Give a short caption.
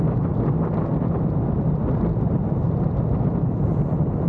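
Triumph Speed Twin 1200's parallel-twin engine running at a steady cruise, with wind rushing over the microphone.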